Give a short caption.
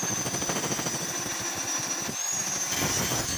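Angle grinder with an abrasive disc grinding down a weld bead on a steel corner joint: a steady high motor whine over the rasp of the disc on the metal.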